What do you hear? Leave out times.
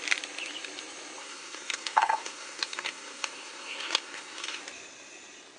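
Kettle heating on a portable gas canister stove.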